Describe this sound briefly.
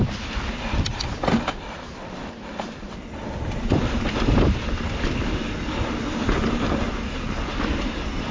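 2021 Trek Slash 7 full-suspension mountain bike riding down a dirt flow trail: steady tyre rumble over the dirt with frequent irregular rattles and clattering knocks from the bike.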